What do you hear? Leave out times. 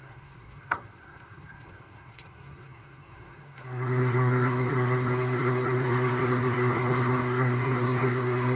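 Metal lathe turning a metal bar held between chuck and tailstock centre: the motor and spindle run steadily while the cutting tool takes a cut, the high cutting noise coming and going several times as the tool feeds.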